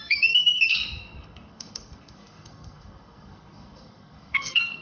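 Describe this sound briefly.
Baby monkey squealing in short high-pitched cries.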